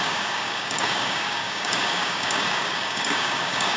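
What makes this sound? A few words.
computer mouse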